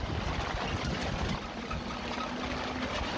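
Steady hiss of heavy rain and tyres on a flooded road, heard from inside a moving battery-powered auto-rickshaw, with a few short knocks from the vehicle.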